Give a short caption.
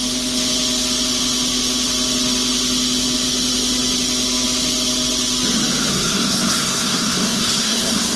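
A 2x72 belt grinder running a 40-grit belt with an AEB-L stainless steel knife blade pressed against it, giving a steady, loud grinding hiss over the motor's hum.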